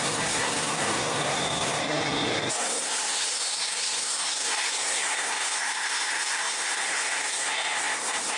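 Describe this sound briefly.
Airbrush spraying paint: a steady hiss of air and paint.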